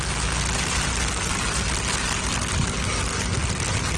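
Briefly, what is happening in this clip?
Steady rain falling, an even hiss, with a low rumble underneath.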